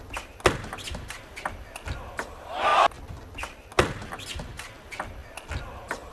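Table tennis rally: sharp clicks of the ball struck by the bats and bouncing on the table, a few per second at an uneven pace. A short burst of noise comes about three seconds in.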